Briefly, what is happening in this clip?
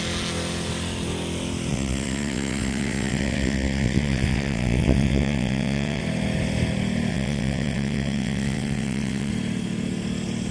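A 250 mm quadcopter's motors and propellers buzzing in flight, the pitch sliding up and down with throttle.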